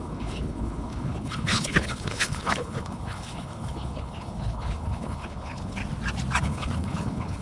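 Small Brussels Griffon dog giving a quick run of short, sharp vocal sounds about two seconds in, and one more after six seconds.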